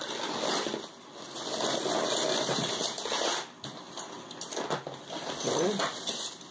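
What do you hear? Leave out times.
Rustling with scattered sharp clicks as a handful of thrifted costume jewelry is sorted through by hand.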